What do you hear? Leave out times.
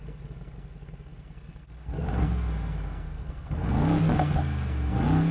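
Mercedes-AMG G63's 4.0-litre twin-turbo V8 heard at its side-exit exhaust pipes: idling steadily.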